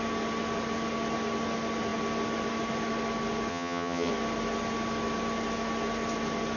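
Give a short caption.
TIG welding set running with a steady electrical hum and hiss while the arc tack-welds a stainless steel tube.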